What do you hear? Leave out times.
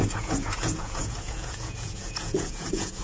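Cloth rubbed rapidly back and forth over an embossed brass plate, hand-polishing the metal.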